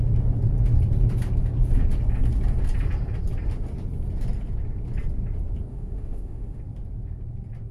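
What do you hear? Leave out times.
Inside a moving vehicle on a narrow road.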